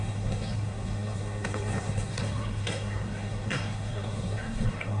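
Wooden chopsticks stirring sliced beef in broth in a stainless steel frying pan, tapping against the pan in irregular light clicks, over a steady low hum.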